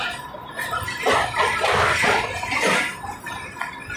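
Passenger coaches rolling past at walking pace, their wheels running on the rails with uneven surges of clatter and thin, steady metallic squealing.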